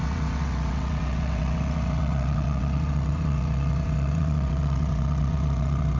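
Portable generator engine running steadily inside a shed enclosure, its noise somewhat muffled by the walls, with the enclosure's shutter exhaust fan running as well.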